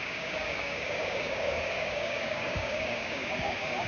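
Indistinct background voices over a steady hiss, with a couple of soft low bumps in the second half.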